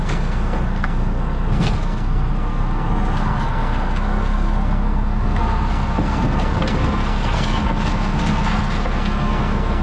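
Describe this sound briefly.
Crab boat's engine and hydraulic system running steadily: a low drone with a steady whine over it. Scattered knocks and clatter come from the crab trap and gear being handled.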